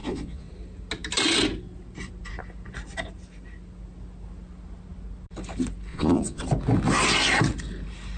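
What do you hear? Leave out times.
A few light taps and knocks.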